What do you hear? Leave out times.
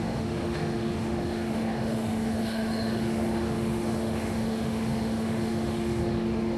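Continuous hum and whir of an automated production line of industrial robots and machine stations, with two steady tones in it.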